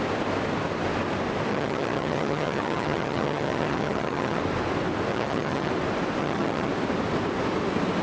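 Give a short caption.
Mountain river torrent rushing through a narrow rock gorge: a loud, steady wash of white water.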